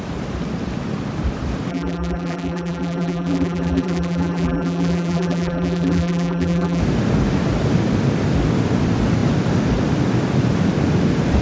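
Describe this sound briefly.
Water pouring through an open dam spillway and churning in the river below.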